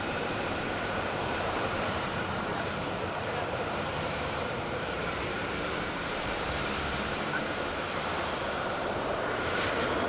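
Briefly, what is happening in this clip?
Jet airliner engines running.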